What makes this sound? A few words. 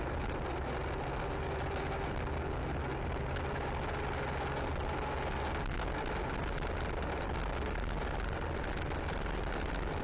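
scooter engine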